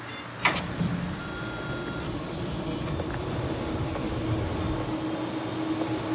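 A single sharp click, then the steady whir of data-centre cooling and ventilation fans, with a low steady hum coming in about halfway through.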